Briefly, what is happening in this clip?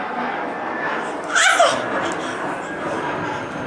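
A toddler laughing and squealing with delight in four short bursts.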